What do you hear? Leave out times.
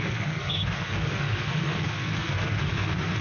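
Heavy rain falling on a car's roof and windshield, heard from inside the moving car: a dense, even hiss over the car's steady low hum.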